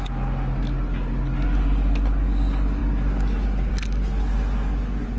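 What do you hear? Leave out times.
Cable-car gondola riding along its haul rope, heard from inside the cabin.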